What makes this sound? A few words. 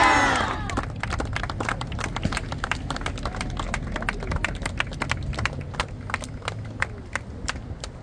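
crowd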